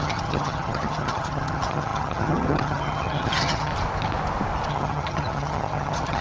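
Tennis balls struck by rackets and bouncing on a hard court during a rally: scattered sharp knocks, the loudest about two and a half seconds in, over a steady low rumble.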